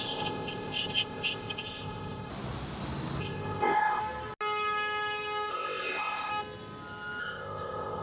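Busy street traffic with a few short high beeps, then a loud vehicle horn blast sounding several tones at once about three and a half seconds in. The blast lasts nearly three seconds, with a brief gap just after it starts.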